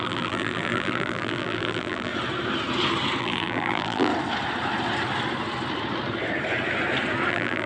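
A steady engine-like drone with a faint hum, and a single short knock about four seconds in.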